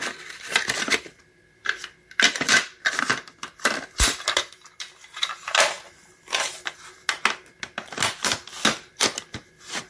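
Plastic cassette cases clicking, rattling and scraping as they are handled and sorted, an irregular run of small clicks with a sharper knock about four seconds in.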